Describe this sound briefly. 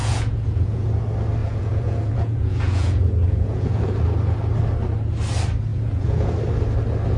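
Hands squeezing and crushing a packed mass of baking soda, a dense steady crunching.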